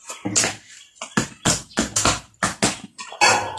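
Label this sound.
chewing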